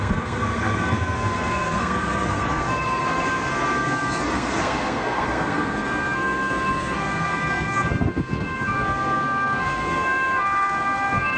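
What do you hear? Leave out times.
Two-tone sirens of Dutch emergency vehicles, police cars among them, alternating high and low over city traffic.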